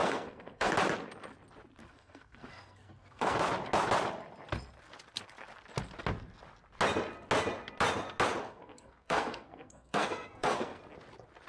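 Handgun shots fired fast on a USPSA stage, mostly in quick pairs, in several short strings with pauses between: about sixteen shots in all.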